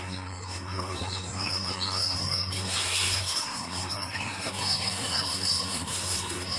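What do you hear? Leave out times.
Bulldozer working: its diesel engine runs steadily under high, thin metallic squeals from the steel crawler tracks.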